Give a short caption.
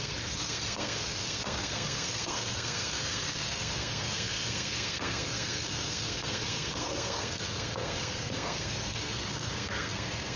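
Sliced meat sizzling as it sautés in a nonstick pan, with a wooden spatula stirring it and giving a few short knocks against the pan.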